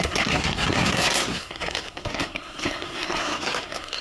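Plastic bag crinkling as it is handled, with light clicks of small plastic toy accessories knocking together; busiest in the first two seconds, then fainter.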